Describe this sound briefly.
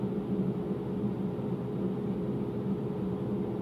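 Steady mechanical hum of a running motor or fan, holding one constant pitch.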